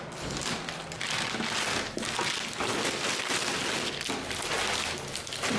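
Clear plastic bag crinkling and rustling in irregular bursts as it is cut and pulled off a bamboo steamer, with a single knock near the end.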